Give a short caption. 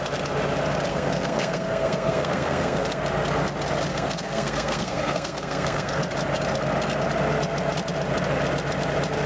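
Walker riding mower running steadily while mowing grass: a constant engine note with the cutting deck going, holding an even level throughout.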